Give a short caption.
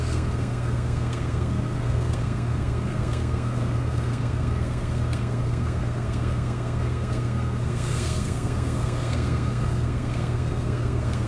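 Steady low mechanical hum with a thin, constant high whine and scattered faint clicks.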